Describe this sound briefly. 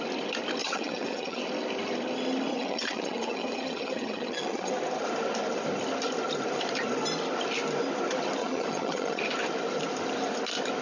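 Kitchen clatter: utensils clinking and knocking against pots and dishes over a running-water wash.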